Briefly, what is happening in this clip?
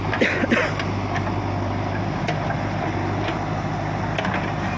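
JCB 3DX backhoe loader's diesel engine running steadily while the backhoe works the soil. Short knocks come now and then.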